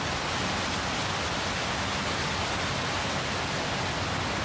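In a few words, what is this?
ambient noise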